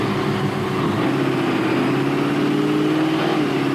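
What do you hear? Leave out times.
Supercharged 408 stroker Ford V8 pulling on a chassis dyno: the engine note steps in pitch several times early on.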